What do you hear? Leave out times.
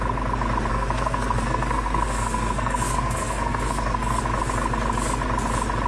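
Emergency vehicle engines idling with a steady hum.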